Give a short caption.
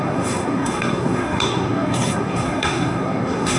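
A measuring spoon clinking against a glass jar as chia seeds are scooped out and tipped into a glass bowl of milk. There are four sharp clinks, with a soft hiss of seeds pouring between them.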